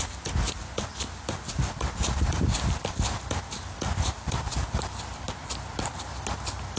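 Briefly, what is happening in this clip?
Soccer ball being juggled: a steady rhythm of quick, sharp taps as the ball is kept up off the feet without dropping.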